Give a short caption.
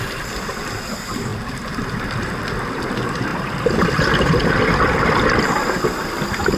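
Scuba diver breathing through a regulator.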